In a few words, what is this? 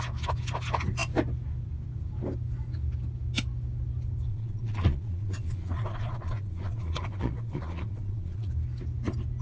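slime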